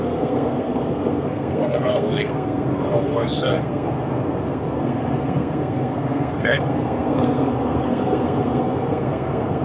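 Steady low rumbling background noise at an even level, with a man's voice saying a couple of short words in between.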